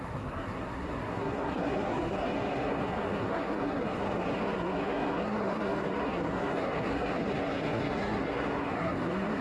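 Jet engines of a taxiing Boeing 777 airliner, a steady rushing hum with a faint high whine. It grows louder about a second in and then holds steady.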